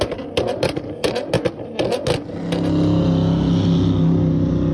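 A car's exhaust popping and banging in a quick irregular run for about two and a half seconds, then the engine held at steady high revs, as in a burnout.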